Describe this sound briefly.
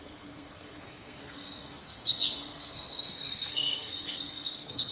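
Birds calling.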